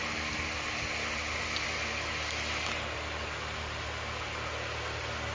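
Steady motor hum with a hiss running on underneath, with a few faint clicks.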